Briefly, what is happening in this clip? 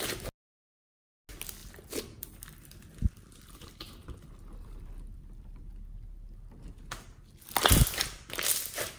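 Hands stretching, folding and squeezing floam slime packed with foam beads: irregular crackling, popping and squishing.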